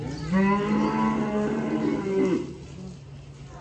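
A cow mooing: one long call of about two seconds, starting about half a second in.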